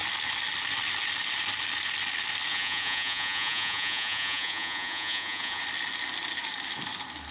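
Electric countertop blender motor running steadily, its blade churning falsa berries with water and sugar into juice. It gets a little quieter about four and a half seconds in and cuts off abruptly just before the end.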